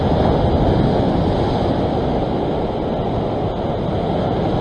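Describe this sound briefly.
Sea waves washing against the rock ledge.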